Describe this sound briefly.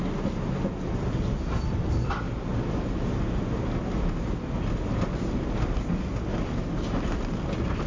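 Tram running along its track, heard from on board: a steady low rumble of the wheels on the rails, with a few faint clicks.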